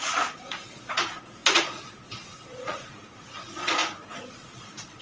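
Whiteboard duster wiping across a whiteboard: a series of short, faint swishes at uneven intervals, about one a second.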